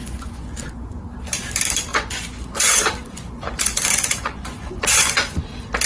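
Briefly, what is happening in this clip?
Hand ratchet on a 32 mm socket turning the forcing screw of a bearing press kit, clicking in short bursts as it winds down to press a new polyurethane trailing arm bushing into the arm.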